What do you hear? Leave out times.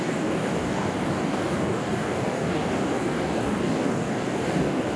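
Small lake waves breaking and washing on a sandy shore, a steady hiss of surf.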